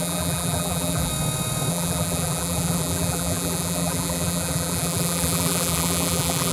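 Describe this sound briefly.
Turning tool cutting the base of a spalted maple bowl spinning on a RIKON 70-1218VS midi lathe: a steady shaving hiss over the lathe's running.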